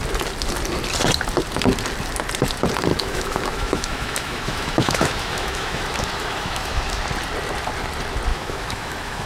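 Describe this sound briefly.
Steady rain falling.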